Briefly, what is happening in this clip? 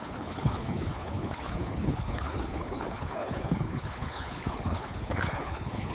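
Open-air city plaza ambience with wind rumbling on the microphone and faint voices of people nearby.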